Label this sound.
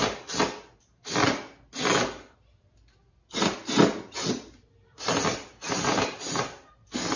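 aerosol spray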